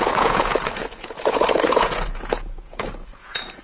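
Plastic bags crinkling and small tools and items clattering as a packed plastic container is emptied onto a table. It is busy for about the first two seconds, then only a few separate clicks.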